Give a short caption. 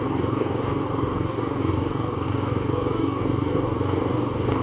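Yamaha FZ25 motorcycle's single-cylinder engine running steadily while ridden slowly through town streets.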